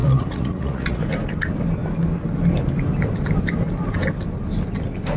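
A piglet chewing a mouthful of noodles: a quick, irregular run of small wet clicks and smacks.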